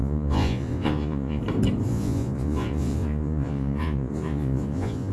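Fabric hair bows rustling and rubbing as they are handled and shuffled in the hands, with a few soft taps scattered through, over a low steady hum.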